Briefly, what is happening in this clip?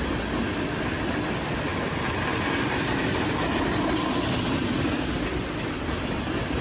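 Freight train of tank cars rolling past, a steady rumble with the wheels clacking over rail joints.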